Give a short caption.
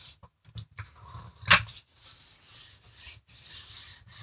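Hands pressing and smoothing a folded sheet of paper closed over paint-soaked strings.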